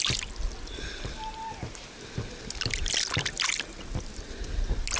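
Hands splashing and rubbing in a plastic basin of water, washing food, in three bursts of splashing: at the start, in the middle and near the end, with quieter trickling between.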